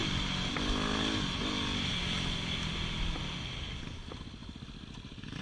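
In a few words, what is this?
motorcycle engine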